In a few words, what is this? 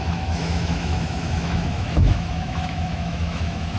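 truck engine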